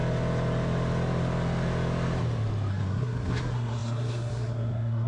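Engine of the vehicle being ridden on a dirt road, running steadily; about two and a half seconds in its note drops a little and the higher overtones fall away.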